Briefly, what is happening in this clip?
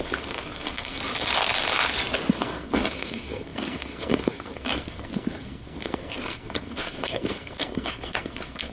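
A bite of a peanut butter and raw onion sandwich being chewed.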